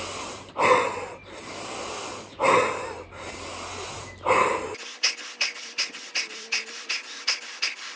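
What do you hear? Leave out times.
A man doing Wim Hof breathing.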